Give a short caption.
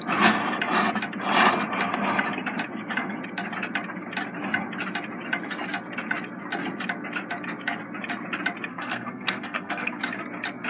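Several Westclox wind-up alarm clocks ticking at once, their beats overlapping out of step.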